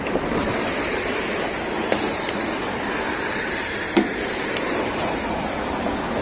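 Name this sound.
thickness gauge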